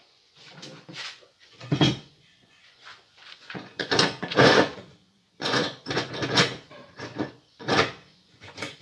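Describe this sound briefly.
Irregular metal clanks and knocks of steel stock being set into the vise of a 14-inch abrasive cut-off saw and the clamp being worked, with short gaps between them; the saw's motor is not running.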